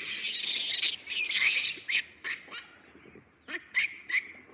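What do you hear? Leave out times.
Macaque monkeys calling.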